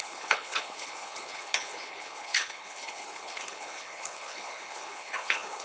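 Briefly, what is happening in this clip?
Fingers mixing semolina and buttermilk into a batter in a glass bowl: faint wet squishing, with a few light clicks against the glass.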